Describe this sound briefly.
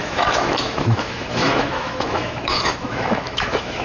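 Close-miked chewing of a mouthful of food, with several sharp clicks as a metal spoon touches the soup bowl.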